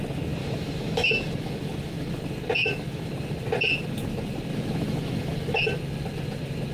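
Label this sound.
3D printer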